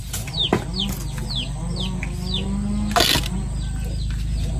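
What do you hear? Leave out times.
Water trickling into a plastic basin and splashing as hands wash a basin of freshly caught fish. Earlier, a plastic bag rustles as the fish are tipped into the basin.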